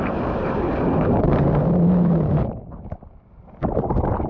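Wind, rain and splashing sea water on a surfer's action-camera microphone. Near the middle the sound suddenly goes muffled and quieter as the camera dips into the water. It comes back loud with splashes and knocks as the camera surfaces.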